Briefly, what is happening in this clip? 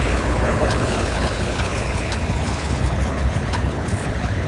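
Road traffic: a steady run of cars and vans driving past.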